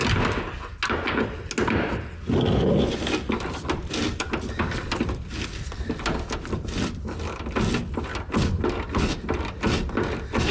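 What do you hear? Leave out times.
Irregular metal knocks, clicks and clanks of hand tools worked against a seized rear subframe bolt on a Pontiac Fiero. The bolt is stuck in its bushing.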